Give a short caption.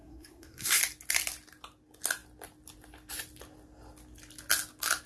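Close-up eating sounds.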